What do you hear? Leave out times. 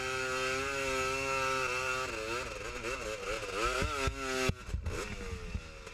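Honda TRX250R quad's two-stroke single-cylinder engine revving up and down repeatedly under throttle on sand.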